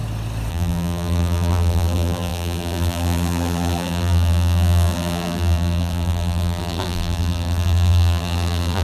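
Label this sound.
truck engine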